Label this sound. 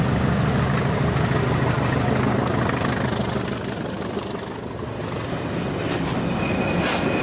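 diesel locomotive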